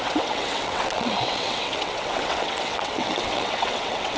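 Steady rush of a shallow, rocky river riffle flowing over stones, with a few faint ticks and small water sounds over it.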